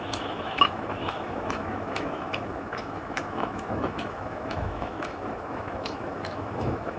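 Soft sounds of a hand mixing rice and dal on a plate, with a sharp ringing clink about half a second in. A steady ticking of about two or three ticks a second carries on underneath.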